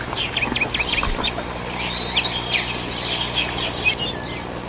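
Small birds chirping: a run of short, high chirps that come and go, thickest in the second half.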